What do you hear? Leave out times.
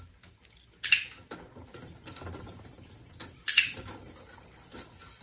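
A dog nosing and licking for treats inside a metal colander set over a metal bowl.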